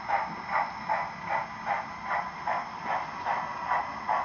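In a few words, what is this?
model train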